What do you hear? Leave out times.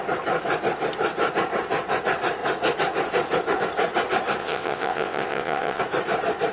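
Two steam locomotives double-heading a passenger train and working hard, their exhaust beats growing louder and thicker as the train draws nearer.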